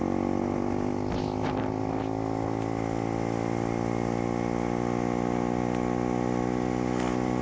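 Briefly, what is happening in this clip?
Pit bike's single-cylinder four-stroke engine running under way.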